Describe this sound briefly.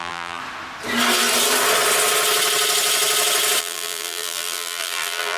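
14-inch wood bandsaw running on freshly fitted tires, with a loud, rapidly pulsing rubbing noise: the saw is rubbing on everything, with parts set too close.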